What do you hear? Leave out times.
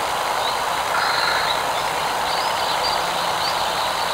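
Steady hiss of a trail camera's microphone, with faint short bird chirps scattered through it.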